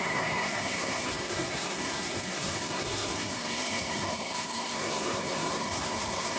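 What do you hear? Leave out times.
A small engine-driven grain grinding mill runs steadily while it grinds dried corn kernels, with a steady whine over the machine noise.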